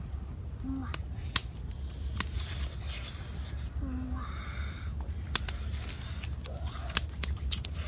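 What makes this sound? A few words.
campfire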